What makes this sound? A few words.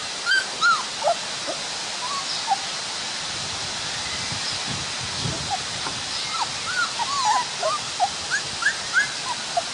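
puppy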